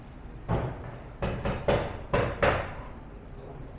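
Five sharp knocks in quick succession, a hard object struck against a hard surface, the last four coming closer together.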